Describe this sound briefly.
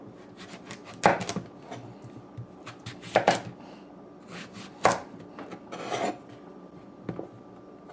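Kitchen knife cutting through raw pumpkin and knocking down onto a wooden cutting board.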